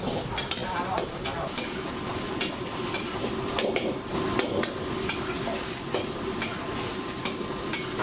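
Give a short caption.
Food sizzling in a steel wok over a high gas flame as pad thai is stir-fried, with a metal ladle repeatedly scraping and clanking against the wok.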